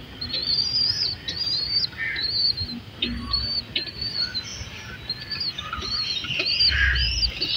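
Pigeon squabs peeping: faint, short high chirps repeated about two to three times a second, with a brief pause about four and a half seconds in.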